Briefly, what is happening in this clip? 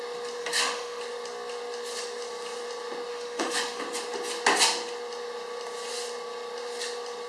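Plastic spreader working body filler onto a car's sheet-metal quarter panel and scraping it off a mixing board.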